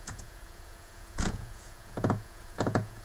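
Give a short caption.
Computer keyboard keystrokes: about nine separate sharp taps at uneven intervals.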